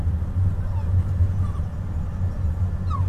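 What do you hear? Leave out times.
Steady low rumble of a moving train heard from inside an air-conditioned sleeper coach, with a few faint, brief squeaks over it.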